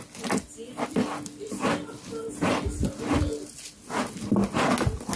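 A rubber-gloved hand working damp potting soil mixed with a blended fruit-peel and coffee-ground mash in a tub: irregular scraping, rustling strokes a few each second, louder from about four seconds in.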